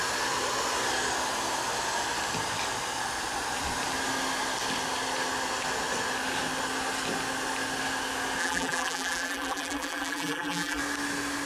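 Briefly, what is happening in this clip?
Dog grooming dryer blowing steadily with a constant hum as a toy poodle's coat is fluff-dried.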